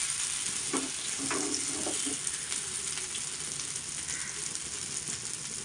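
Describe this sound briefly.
Small masala-coated fish shallow-frying in a little oil in a flat pan over a low flame, a steady sizzle, with a few short clicks along the way.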